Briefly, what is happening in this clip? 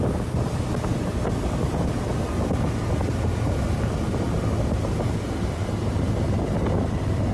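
Outboard motor on a speedboat running at speed: a steady low engine drone under the rush of water from the wake and wind buffeting the microphone.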